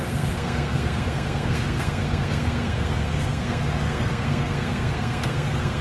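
Steady low hum and hiss of an electric fan running, with a few faint ticks.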